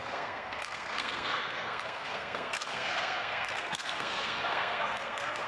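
Ball hockey play: several sharp cracks of sticks, ball and boards being struck, over steady background noise.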